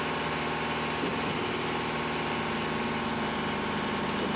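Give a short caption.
Aquarius trailer concrete pump running as it is fed fresh concrete from a batching plant.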